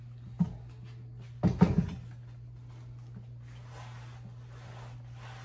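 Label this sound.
pan scrubbing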